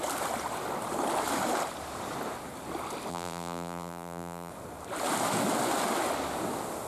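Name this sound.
waves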